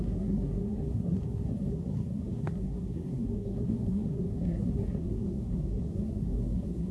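Steady low rumble of a jet airliner taxiing, heard inside the cabin, with a constant hum over it. There is one faint click about two and a half seconds in.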